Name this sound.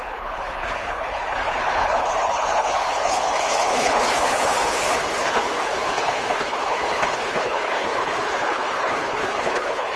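passenger train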